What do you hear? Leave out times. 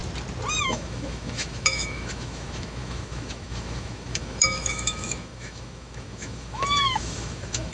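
Metal spoon clinking against a ceramic soup bowl, a few sharp ringing clinks.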